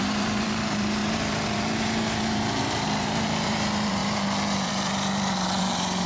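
Ford Super Duty pickup's turbocharged diesel engine held at high, steady revs under full load while dragging a pulling sled.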